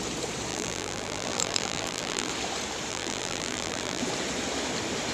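Steady wash of small sea waves breaking on rocks, with a couple of faint clicks about one and a half seconds in.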